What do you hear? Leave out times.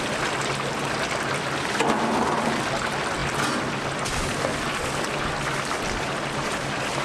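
Chicken pieces deep-frying in a large tray fryer of hot oil: a steady, dense sizzle and crackle, with a few short clicks.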